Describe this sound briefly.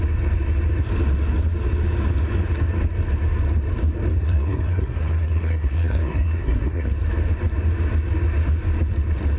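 Wind rushing over a stem-mounted action camera's microphone on a road bicycle descending at high speed: a loud, steady low rumble of wind buffeting.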